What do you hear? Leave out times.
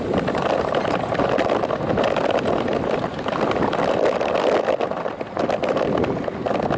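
Steady rush of wind and road noise on a bicycle-mounted camera's microphone while riding a road bike at about 25–30 km/h.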